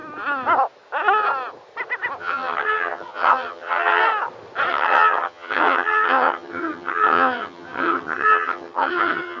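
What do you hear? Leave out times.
Pallas's gulls (great black-headed gulls) calling.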